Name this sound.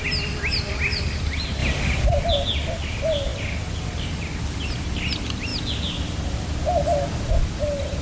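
insect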